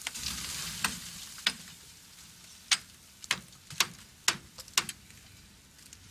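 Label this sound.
falling ice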